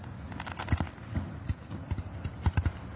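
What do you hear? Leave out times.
Aerial fireworks display.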